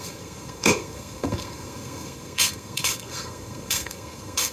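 Hands handling a Distress ink pad and its applicator: one sharp plastic click a little under a second in, then a few lighter clicks and taps.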